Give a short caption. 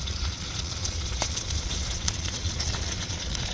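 Bacon frying in a pan: a steady sizzle dotted with small crackles and pops.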